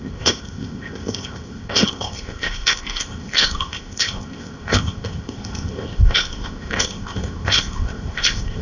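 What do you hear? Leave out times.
A person chewing food close to the microphone.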